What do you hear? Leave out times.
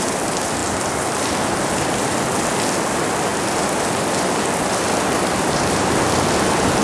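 Steady rushing of water: an even hiss with no breaks or rhythm.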